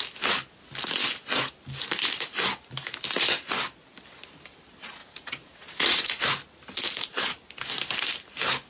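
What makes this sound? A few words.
slime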